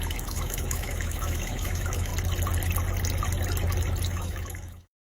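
A thin stream of water trickling from a spout into a stone trough's basin, steady, with a low rumble underneath; the sound cuts off abruptly near the end.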